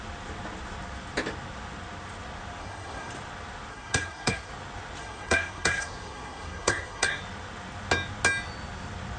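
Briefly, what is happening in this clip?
Hand hammer striking red-hot spring steel held in tongs on an anvil.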